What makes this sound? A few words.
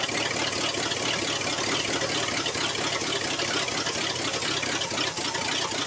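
car engine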